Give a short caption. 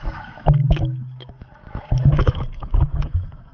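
Swimming pool water heard underwater through a GoPro's waterproof case.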